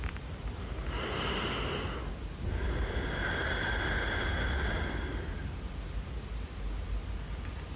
sound of inhale and exhale 1